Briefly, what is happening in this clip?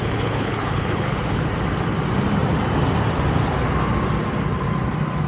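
Street traffic: motor vehicle engines running with steady road noise and a low rumble.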